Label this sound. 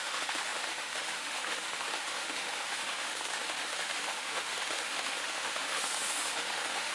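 rain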